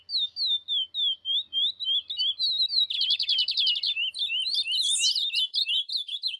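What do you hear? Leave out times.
Baderna track.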